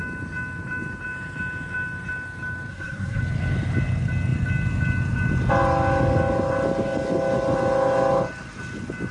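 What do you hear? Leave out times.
Diesel locomotive air horn sounding the grade-crossing signal as the train approaches.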